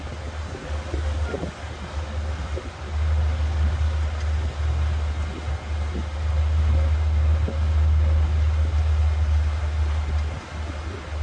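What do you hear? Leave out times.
A boat running under way, with a heavy, uneven low rumble from its motor and wind buffeting the microphone. A faint steady whine sits above the rumble, and there are scattered small knocks.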